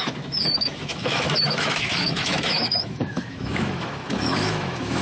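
1987 Toyota 4Runner creaking and rattling as it crawls over a rough wooded trail, with many short knocks and clicks from branches scraping and snapping against the body. The engine runs low underneath, a little stronger in the second half.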